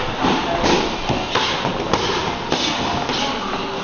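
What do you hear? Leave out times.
Gloved punches and kicks landing on a sparring partner's guard in kickboxing partner drills: several irregular sharp thuds and slaps.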